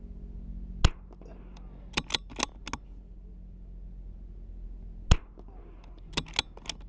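.22 LR bolt-action rifle with a barrel tuner firing two shots about four seconds apart. Between and after the shots come quick metallic clicks of the bolt being worked to chamber the next round.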